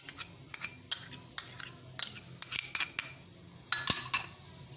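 Sharp clinks and taps of a glass bowl and utensil against a ceramic mixing bowl as yogurt is tipped and scraped in, irregular and scattered, with a quick cluster about four seconds in.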